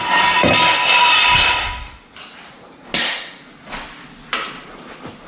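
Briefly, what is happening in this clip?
Steel floor jack being handled on a concrete floor.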